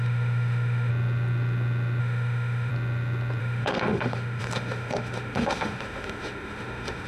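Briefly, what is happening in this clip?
Glitter slime being kneaded and squeezed by hand.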